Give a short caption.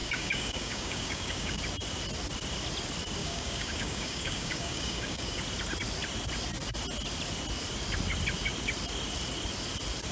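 Crickets chirping.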